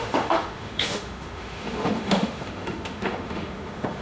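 A cardboard box and its packing insert being handled as rubber-sheathed welding cables are pulled out. A sharp knock right at the start is followed by several short scraping rustles, spaced about a second apart.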